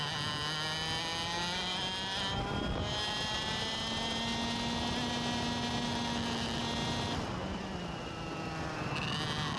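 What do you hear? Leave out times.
An engine running throughout, its pitch slowly rising and falling several times, with a steady high whine above it that breaks off briefly now and then.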